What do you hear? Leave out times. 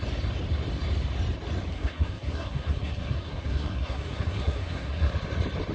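Freight train of tank and steel-coil cars rolling past: a steady, loud rumble of wheels on rail.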